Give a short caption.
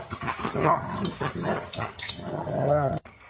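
Old English Sheepdog vocalising in a run of drawn-out, pitched moans that rise and fall.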